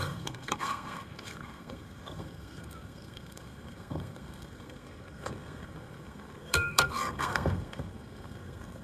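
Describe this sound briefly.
Kale and canned fish stir-frying in a wok: a low sizzle, with the spatula scraping and knocking sharply against the pan at irregular intervals.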